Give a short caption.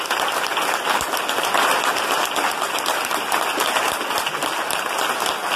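A crowd of people, robed judges among them, applauding: a steady round of many hands clapping that starts suddenly as the speech ends.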